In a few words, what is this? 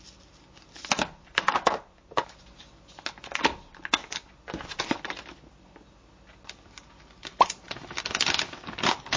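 kitchen utensils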